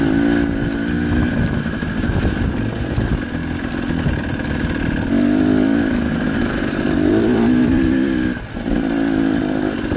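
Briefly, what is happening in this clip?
Enduro dirt bike engine running under the rider, its pitch rising and falling again and again with the throttle as it climbs a dirt trail.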